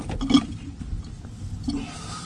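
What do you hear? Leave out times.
Scattered clicks, knocks and scrapes of hand-tool work: a screwdriver loosening a hose clamp on the heater core hoses, and the rubber hoses being worked loose by hand.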